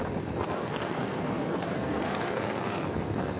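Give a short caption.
Wind buffeting the phone's microphone: a loud, steady rush and rumble.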